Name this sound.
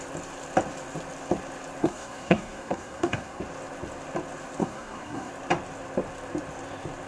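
frying pan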